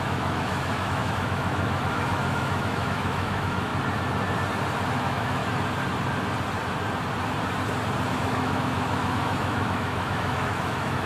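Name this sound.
boat engine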